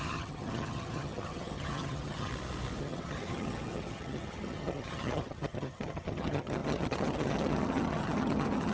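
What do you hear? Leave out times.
Wind rushing over the microphone of a moving camera, with a dirt bike's engine running underneath as the rider holds a wheelie.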